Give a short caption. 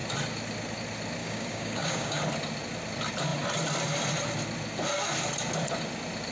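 JCB 3CX backhoe loader's diesel engine rising and falling under hydraulic load as the backhoe bucket breaks up a concrete wall, with repeated cracks and scrapes of concrete.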